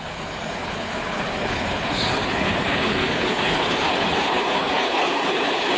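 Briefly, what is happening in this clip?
Freight train passing.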